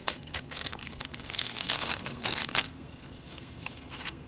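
A thin clear plastic packaging bag crinkling as it is handled, with paper sheets rustling. Dense short crackles come through the first three seconds, then it quiets to a few rustles.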